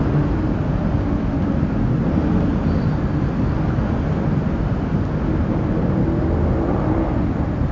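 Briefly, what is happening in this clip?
Steady road traffic noise: car and van engines running and tyres on the road as vehicles cross an intersection, a continuous low rumble with engine hums rising and fading as vehicles pass.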